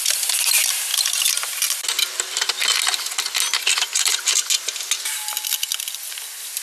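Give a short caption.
Metal parts and tools clinking and rattling in quick, irregular clicks and knocks, with a few short ringing notes.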